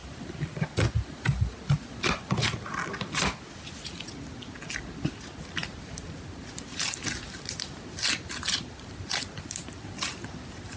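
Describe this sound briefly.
Pink butter slime being stretched and squished by hand, giving irregular sharp clicks and soft crackles.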